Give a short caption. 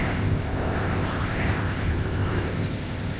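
Airbus A321 jet airliner landing, heard from a distance.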